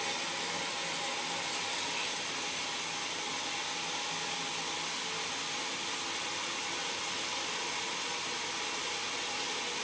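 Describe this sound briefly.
Band sawmill blade running steadily through an old, decayed teak log, a continuous hissing saw cut through the wood.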